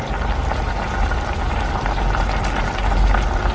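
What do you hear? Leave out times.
Rice cakes and noodles in spicy liquid sauce boiling hard in a stainless steel saucepan: a steady bubbling with dense crackles.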